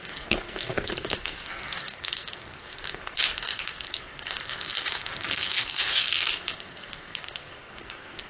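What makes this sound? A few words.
card sleeves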